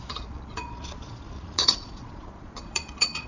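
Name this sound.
chopsticks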